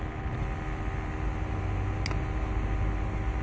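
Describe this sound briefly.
Steady electrical hum and hiss of the recording setup.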